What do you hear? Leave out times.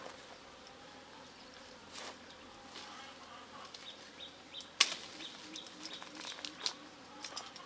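Sharp snips of hand shears cutting, a dozen or so at irregular intervals, against a very quiet background with short runs of faint, high-pitched chirping.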